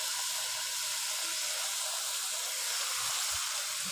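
Shalgam gosht, a turnip and meat curry, sizzling steadily in an aluminium pot as it cooks down in its oil, nearly done; a steady, even hiss.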